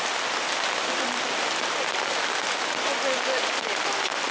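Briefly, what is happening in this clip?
Steady rain falling on a pond: a constant even hiss, with sharp taps of drops landing close by several times.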